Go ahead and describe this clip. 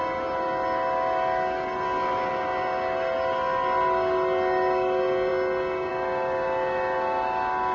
Accordeonist playing inside metro station Móricz Zsigmond, Budapest
Accordeonist Ádám Móser playing inside metro station Móricz Zsigmond, Budapest (HU) while rumbling trams are passing over. Recorded in ms-stereo with the Audiotechnica BP4029 and a Zoom F8 field mixer.
If you need more material from this recording session, send me a message.